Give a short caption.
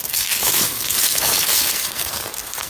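Dry fallen leaves and forest litter rustling and crackling as hands clear them aside and pick a bolete mushroom.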